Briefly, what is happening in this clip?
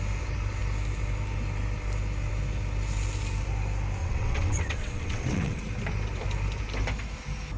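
JCB 3DX backhoe loader's diesel engine running steadily as the backhoe digs earth, with a few short knocks of the bucket against soil and stones.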